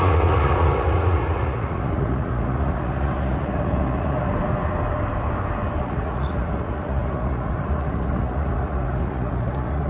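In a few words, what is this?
jet engine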